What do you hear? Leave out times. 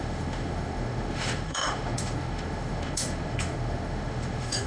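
Chopsticks and a fork clinking against bowls and plates while eating: a few scattered sharp clinks.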